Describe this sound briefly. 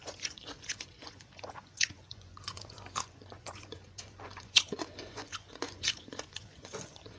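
Close-miked chewing and crunching of a meal of fried tilapia, rice and petai beans, with many sharp crunches and wet mouth clicks, over a faint steady low hum.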